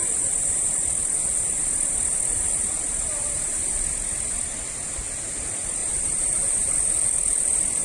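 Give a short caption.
Insects in meadow grass chirring: a steady, very high-pitched trill that swells louder a couple of times.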